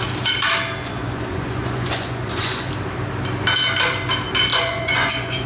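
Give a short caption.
Metal tubes of a laundry organizer frame clinking and clanking against each other as they are handled, in irregular clusters of knocks with a short metallic ring.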